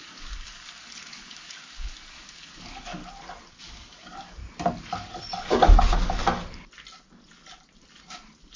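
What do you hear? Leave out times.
Spaghetti sizzling in olive oil and pasta water in a stainless steel frying pan while it is stirred and tossed with tongs.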